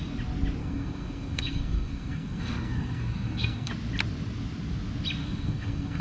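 A small bird chirping, short high calls repeating every second and a half or so, over a steady low rumble.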